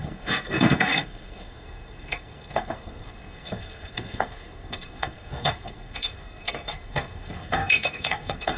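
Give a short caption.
Irregular metal clicks and clinks of a spanner being worked on the nuts of an NSU Special Max 250 engine's alloy crankcase.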